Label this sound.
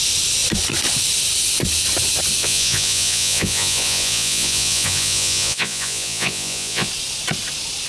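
insects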